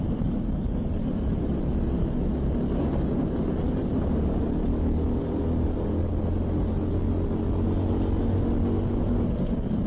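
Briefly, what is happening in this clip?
Briggs & Stratton LO206 single-cylinder four-stroke kart engine running hard, heard onboard, its pitch rising and falling over and over as the kart accelerates down the straights and slows for corners, with other LO206 karts running close by.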